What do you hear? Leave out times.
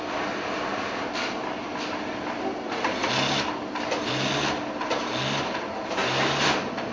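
Industrial single-needle lockstitch sewing machines stitching in stop-start runs.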